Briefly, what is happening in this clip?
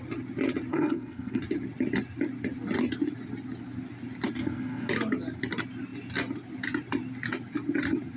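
A dog working at an empty plastic peanut butter jar with its teeth and tongue.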